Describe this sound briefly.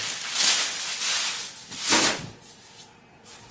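Rustling and handling noise close to the microphone in three long bursts.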